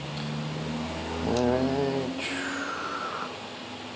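Creality Ender 3 Pro stepper motors humming as the printer homes its axes with the BLTouch probe. A click about one and a half seconds in, a louder wavering whine, then a whine that falls in pitch as a motor slows.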